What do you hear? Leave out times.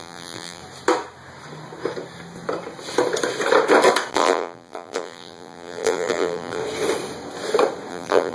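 A large plastic toy monster truck handled by a small child: irregular knocks, clatters and rustling as it is lifted, turned over and set down.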